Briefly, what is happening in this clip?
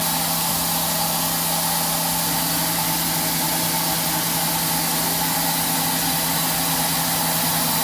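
Miyano BND-34S3L CNC lathe standing powered up and idling with a steady machine hum.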